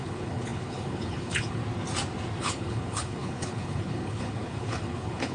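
A person chewing a mouthful of beef krengseng and rice eaten by hand, with a few sharp wet mouth clicks about one to three seconds in and fainter ones later, over a steady low hum.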